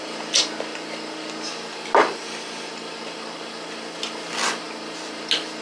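Eating at a table heard close up: a few scattered sharp clicks and taps, with the loudest, a knock, about one and a half seconds in, over a faint steady hum.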